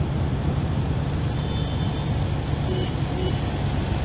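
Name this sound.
tractor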